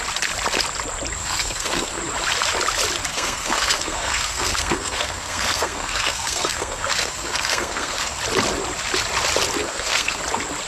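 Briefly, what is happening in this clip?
Footsteps wading through a shallow, fast-flowing creek: irregular splashes and sloshing over the steady rush of the current.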